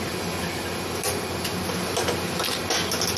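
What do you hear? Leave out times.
Sparse small clicks and taps from hands working fly-tying tools at a vise, over a faint steady background.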